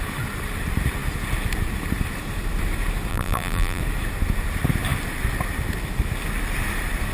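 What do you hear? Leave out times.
Wind buffeting the microphone and water washing past a moving sailboat, with scattered clicks and a few louder gusts.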